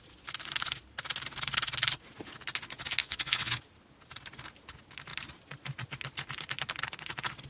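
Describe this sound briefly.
A single-edge razor blade scraping old red finish and grime off a horn-shaped wooden plane handle.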